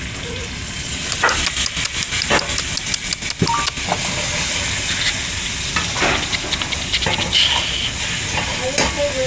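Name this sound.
frying pan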